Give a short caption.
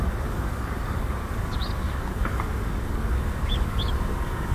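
Distant hum of a radio-controlled Short S.23 Empire flying boat model's motors, its pitch slowly falling as the model comes in low over the water, under a steady low rumble.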